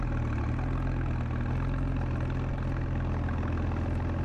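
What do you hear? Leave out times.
Air-cooled flat-six of a 993-generation Porsche 911 running at low road speed, loud and close.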